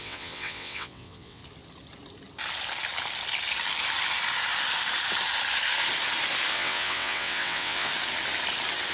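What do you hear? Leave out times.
Food sizzling as it fries in hot oil, a dense steady hiss whose level jumps several times.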